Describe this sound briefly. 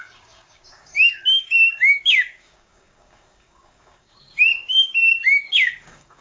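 Female oriental magpie-robin calling.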